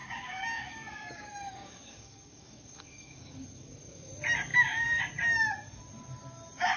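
Roosters crowing: a faint crow at the start, then two louder crows about four and six and a half seconds in.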